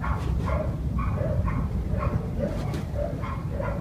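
A dog barking over and over in short, even barks, about two a second, over a steady low rumble.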